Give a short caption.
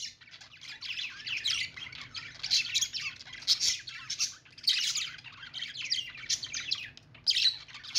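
A group of caged budgerigars chattering: many overlapping high chirps and warbles with no break, apart from a few brief lulls.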